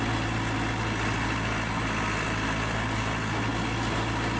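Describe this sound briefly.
1998 JCB 210S Series II backhoe loader's four-cylinder Perkins diesel running steadily while the backhoe arm digs and swings.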